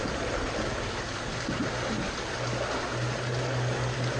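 Steady rush of moving water, with a low motor hum that grows stronger about three seconds in.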